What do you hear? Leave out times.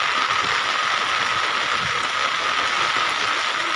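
Steady, even rushing noise of rain and floodwater in a flooded road underpass, with a faint steady tone running through it.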